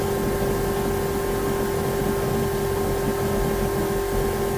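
A steady background hum with one strong constant tone and a low even noise, unchanging throughout.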